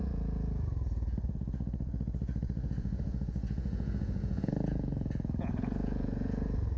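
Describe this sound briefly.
Yamaha Grizzly ATV's single-cylinder four-stroke engine running steadily while riding a trail.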